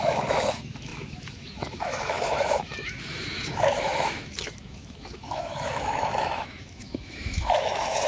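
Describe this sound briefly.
Goat being hand-milked from one teat into a steel pot.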